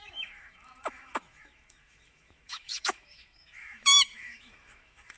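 Rose-ringed (Indian ringneck) parakeet making soft chattering sounds, with several sharp clicks, then one short loud screech about three and a half seconds in.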